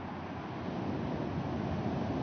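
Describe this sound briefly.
Ocean surf washing onto a flat sandy beach, a steady rushing noise mixed with wind rumbling on the microphone.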